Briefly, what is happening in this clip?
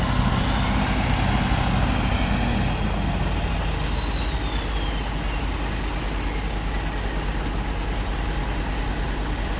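Kirovets K-700A tractor's V8 diesel engine working under load as it tows a heavy trailer out of a bog.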